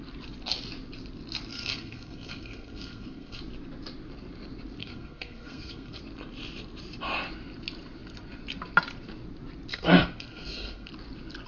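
Chewing crispy battered fried shrimp, with repeated small crunches and mouth clicks and a short low voice sound about nine and a half seconds in.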